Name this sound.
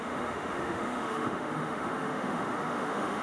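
freight train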